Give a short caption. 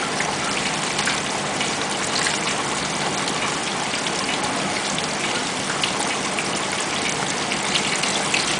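Steady trickling and splashing of water circulating through a saltwater reef aquarium's filtration, with small crackles of bubbles.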